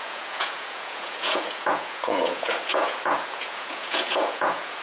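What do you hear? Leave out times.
Santoku kitchen knife chopping an onion on a wooden cutting board.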